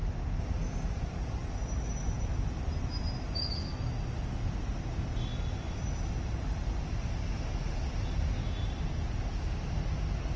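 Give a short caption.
Cars driving slowly past, a steady low rumble of engines and traffic.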